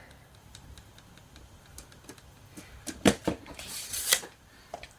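Tape measure handled on a wooden tabletop: a few light ticks, then two sharp clicks a little past three seconds in, and a short rasp as the steel blade slides back into its case about a second later.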